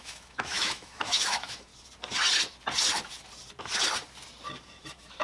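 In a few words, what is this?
hand plane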